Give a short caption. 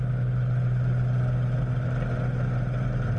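Small engine of a radio-controlled model aircraft running steadily at high power.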